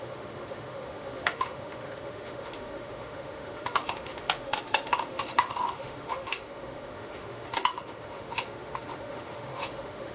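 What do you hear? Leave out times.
A utensil stirring a simmering beef and tomato sauce in a pan, with irregular clicks and knocks against the pan over a steady sizzle.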